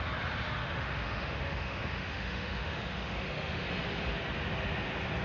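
Delta Connection Embraer E170 jet rolling out on the runway after landing, its engines a steady low rumble.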